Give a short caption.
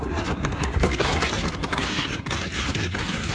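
Heavy wind buffeting on a microphone held at a moving car's open window at highway speed, with steady road and traffic noise beneath.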